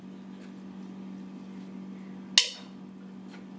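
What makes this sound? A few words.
pot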